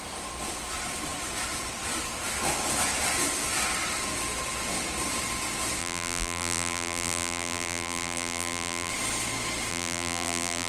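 Kobe Municipal Subway 6000-series train pulling slowly into an underground station platform, growing gradually louder as it nears. A steady high whine runs under the rumble of its wheels, with a single sharp clack about six seconds in.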